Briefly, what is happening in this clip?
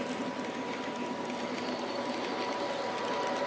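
G-gauge model freight cars rolling past close by, their wheels rattling and clicking over the rail joints.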